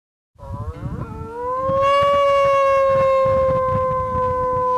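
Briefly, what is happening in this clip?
A man imitating a wolf howl through cupped hands.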